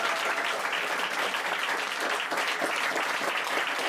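Steady applause from a theatre audience, with the performers on stage clapping along.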